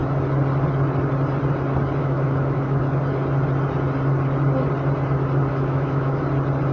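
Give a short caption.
Window air conditioner running with a steady low hum.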